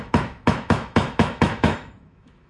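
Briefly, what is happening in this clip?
Small hammer tapping a length of wire against a workbench to straighten it, with the wire rotated between blows.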